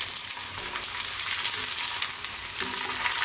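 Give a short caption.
Wooden spatula stirring diced chicken simmering in sauce in a nonstick frying pan.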